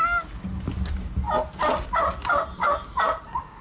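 Domestic turkey hen calling faintly: a short rising call at the start, then a quick run of about six yelps about one and a half seconds in.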